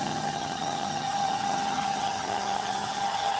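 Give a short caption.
Handheld hair dryer running steadily, a whine over the rush of air, blowing on a dog's damp fur.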